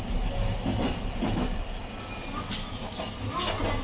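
Toden Arakawa Line streetcar running, heard from on board: a steady low rumble with a few sharp clicks of the wheels over the rails, most of them about two and a half to three and a half seconds in.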